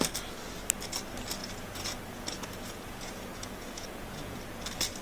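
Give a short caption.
Ear pick scraping earwax inside the ear canal: faint, scattered crackles and scratches that come in small clusters.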